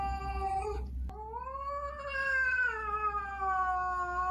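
A cat yowls in two long, drawn-out calls. The first ends about a second in; the second swells up in pitch and then slowly sinks. This is the tense caterwaul of a stressed cat confronting an unfamiliar cat.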